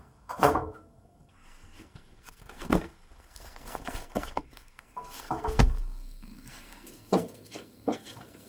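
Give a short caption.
Pull-down attic hatch opened, with a long creaking scrape as its folding wooden ladder swings down and unfolds.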